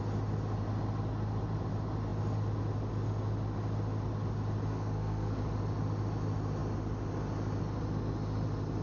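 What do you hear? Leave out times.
Steady engine drone with a constant low hum and an even rushing noise, holding the same level and pitch.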